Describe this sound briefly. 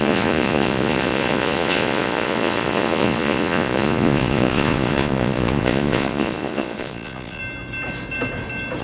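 A passenger train rolling over a steel bridge, its wheels clicking over the rail joints.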